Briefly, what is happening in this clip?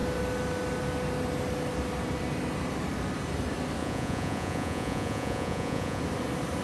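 TCM horizontal hydraulic baler running while baling animal fiber: a steady machine hum with a constant whine.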